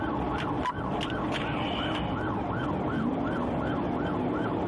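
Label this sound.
police siren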